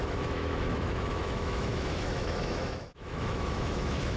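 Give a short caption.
Go-kart engine heard from the driver's seat at racing speed, its pitch dipping and climbing again as the kart brakes and accelerates through the corners.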